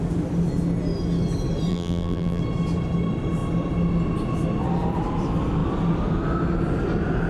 Escalator, departing and arriving trains.
I've been walking from stairs to train.
Olympus LS-11
Warszawa, Poland, 6 December 2017